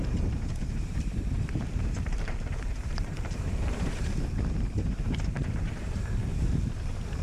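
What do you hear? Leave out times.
Wind buffeting an action camera's microphone during a fast mountain-bike descent on a dirt trail: a steady loud low rumble, with occasional sharp knocks and rattles from the bike going over rough ground.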